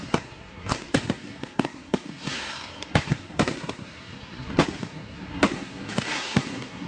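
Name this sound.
fireworks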